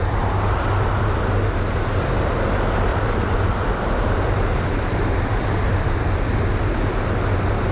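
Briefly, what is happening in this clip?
Steady, loud wind rush over a wing-mounted camera on an ultralight trike gliding with its engine off.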